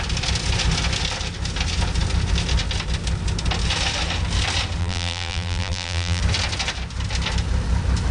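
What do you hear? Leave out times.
A dump truck tipping its load of gravel: a long rushing hiss of stone sliding out of the raised bed, swelling and easing in waves, over the steady rumble of the truck's engine.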